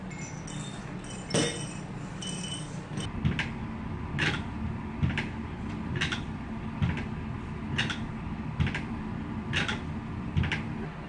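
A rocking chair rocking steadily, each swing giving a creak and a soft knock about once a second, over a steady background hum. Light clinks and one sharp click come before the rocking starts.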